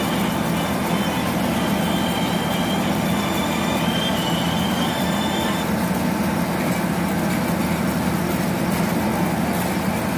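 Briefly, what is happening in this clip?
Heavy diesel construction machinery running steadily.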